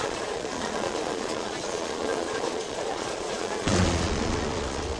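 An aerial firework shell bursting with a single sharp boom about four seconds in, followed by a short low rumble.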